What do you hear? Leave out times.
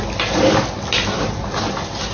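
Wooden spatula stirring thick, simmering pork dinuguan in a metal wok.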